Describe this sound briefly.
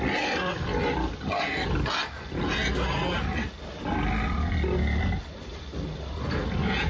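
Pigs grunting and calling loudly, one call after another, in a crowded pen.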